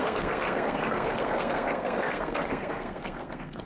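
Audience applauding, the clapping gradually dying away toward the end.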